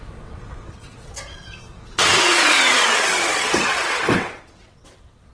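Power saw cutting a strip of aluminum sheet for about two seconds, starting suddenly, its pitch falling steadily through the cut before it stops. A light metal clink comes shortly before the cut.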